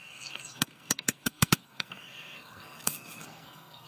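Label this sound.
bird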